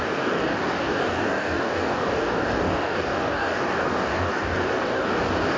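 A steady, even rushing noise like running water or wind, with no rise and fall.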